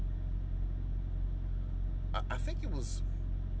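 Steady low rumble inside a car cabin, with a few murmured words about two and a half seconds in.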